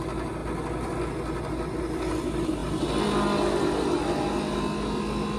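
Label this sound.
drill press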